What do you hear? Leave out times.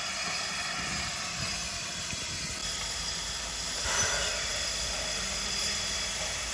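Japanese C11 tank steam locomotive (C11 171) hissing steadily as it lets off steam.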